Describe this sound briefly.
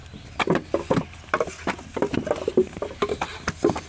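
Hand-moulding of clay bricks.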